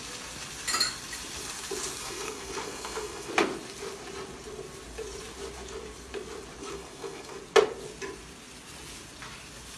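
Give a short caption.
Peas and spices frying and sizzling in hot oil in a pan while a wooden spatula stirs.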